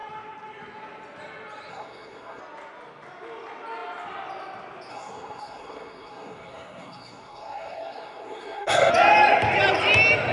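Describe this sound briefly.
Basketball game sound in a gym: a ball dribbling on the hardwood court amid voices echoing in the hall, in a run of separately cut clips.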